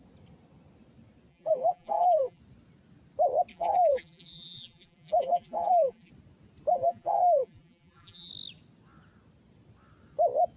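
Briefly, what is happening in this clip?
Spotted dove cooing over and over.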